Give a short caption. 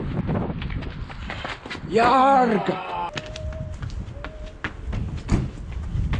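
Footfalls and scuffs of a parkour runner on brick paving and walls.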